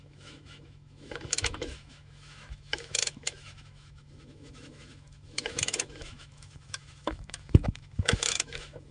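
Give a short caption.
Scattered metallic clinks, clatter and rustling of a hand tool being unpacked and handled.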